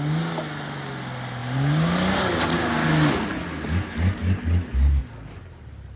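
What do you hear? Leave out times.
Nissan Patrol 4x4 engines revving up and down over and over as the vehicles crawl over a rough dirt track.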